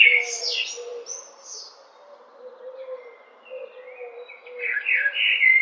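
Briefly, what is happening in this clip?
Male Eurasian blackbird singing: two mellow, fluted phrases, each running up into a higher, squeaky twitter, with a quieter pause between them.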